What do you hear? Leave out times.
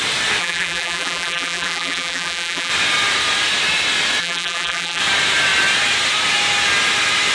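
Handheld electric power tool running at full speed as it is worked across a plywood panel: a steady motor whine over a hiss of cutting noise. It starts and stops abruptly.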